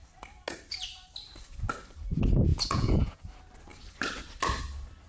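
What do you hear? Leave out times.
Pickleball paddles striking a hard plastic ball back and forth in a rally: sharp pops at irregular intervals, with a short echo off the metal walls.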